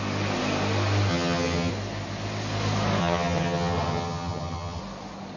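A motor vehicle going past, its engine hum swelling, then fading away near the end.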